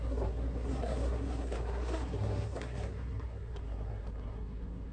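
Chevy pickup engine running at low speed while the truck crawls up a rocky slope, with rocks and gravel crunching and popping under the tyres. The crunching thins out after about three seconds, leaving a steady engine hum.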